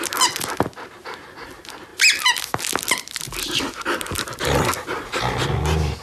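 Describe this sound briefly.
Squeaky plush dog toy squeaking as a Samoyed bites it.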